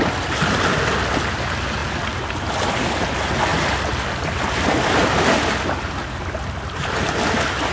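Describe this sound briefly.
Rushing water.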